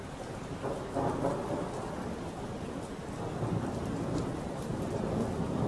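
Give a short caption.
Steady rain falling, with several slow rolls of thunder swelling and fading.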